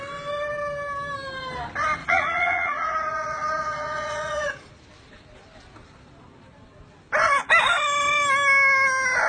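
Roosters crowing: one long, drawn-out crow of nearly five seconds with a brief catch partway through, a short pause, then a second long crow beginning about seven seconds in.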